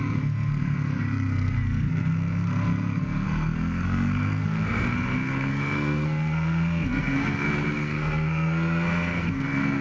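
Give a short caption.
Aprilia RSV Mille's V-twin engine heard from onboard at full throttle, its pitch climbing and dropping sharply at each upshift through the gears.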